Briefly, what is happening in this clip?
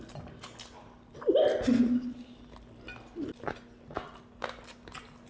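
Close-miked eating sounds of fried chicken leg pieces: chewing, lip smacks and finger licking, with many small wet clicks over a faint steady hum.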